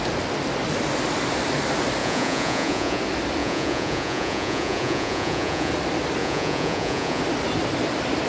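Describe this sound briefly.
Small mountain stream rushing and splashing over rocks, a steady even rush of water.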